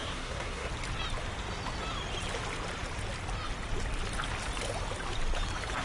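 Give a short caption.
Beach-surf ambience.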